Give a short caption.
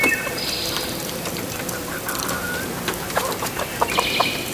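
Domestic hens clucking.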